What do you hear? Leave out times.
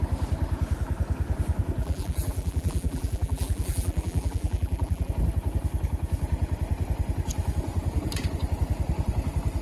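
Suzuki GS150 motorcycle's single-cylinder four-stroke engine running steadily with a quick, even firing beat.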